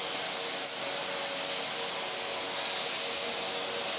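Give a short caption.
Street traffic with a heritage electric tram moving along street rails.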